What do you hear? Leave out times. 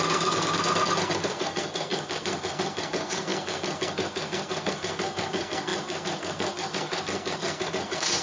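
CNY E900 computerized embroidery machine stitching out a design, its needle running in a fast, even rhythm.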